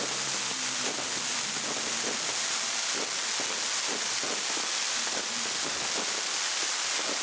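Fireworks going off: a dense, continuous crackle with many sharp bangs at irregular intervals.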